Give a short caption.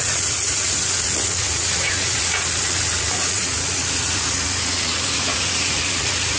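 Steady hiss of cooking on a gas stove.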